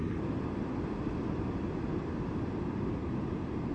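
Steady low rush of surf washing up the beach, with wind buffeting the microphone.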